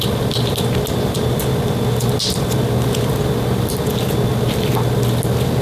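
White slime being pressed and kneaded by hand, giving scattered small wet clicks and pops as it folds and squishes, over a steady low hum.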